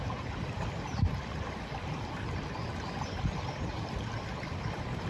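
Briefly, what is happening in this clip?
Footsteps on a steep path of loose stones and shale, with occasional knocks, over a steady rush of running water.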